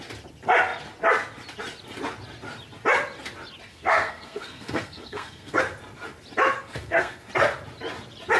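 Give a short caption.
Belgian Malinois search dog barking repeatedly beside a person crouched in hiding: about fifteen short, sharp barks at irregular spacing, some in quick pairs. The barking is the dog's alert that it has found the hidden person.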